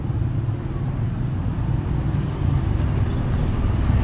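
Street traffic with vehicle engines running close by, a steady low hum.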